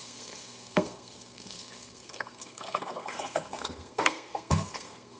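Water sprinkling from a watering can's rose onto shredded newspaper bedding in a plastic tote, a steady splashing patter that eases off near the end. A few sharp knocks, one about half a second in and two near the end.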